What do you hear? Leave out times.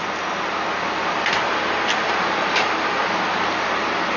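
Mantis shrimp shell being peeled apart by hand: scattered, irregular sharp crackles and snaps as the shell segments break and pull away, over a steady background hiss.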